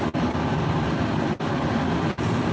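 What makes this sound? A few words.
background noise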